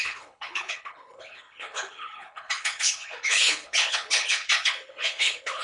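Quaker parrot chattering and mumbling to itself in quick, squeaky bursts mixed with smacking kiss sounds, busiest and loudest in the second half.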